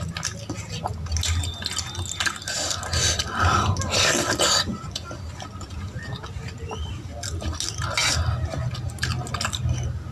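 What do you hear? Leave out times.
Fingers mixing rice and kadhi on a steel plate: wet squishing, with the fingertips scraping and clicking against the metal, and chewing in between.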